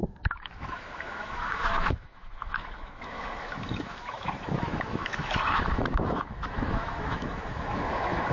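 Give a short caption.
Sea water sloshing and splashing against a camera bobbing at the surface.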